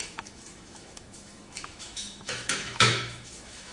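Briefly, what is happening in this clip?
Small scissors snipping loose thread ends off a freshly sewn jeans hem: scattered light snips and clicks with handling of the denim.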